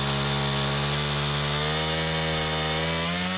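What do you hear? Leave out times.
Chainsaw revving up and running at high speed while clearing trees.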